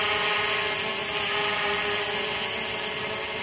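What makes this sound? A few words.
drone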